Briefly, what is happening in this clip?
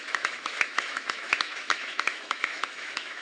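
Audience applauding.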